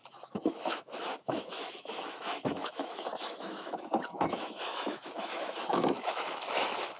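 Handling noise as pads are pressed onto velcro on an electric unicycle's shell: a rustling scrape with a handful of irregular knocks, the loudest about five and a half seconds in.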